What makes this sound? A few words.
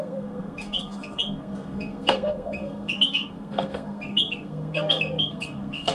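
goldfinch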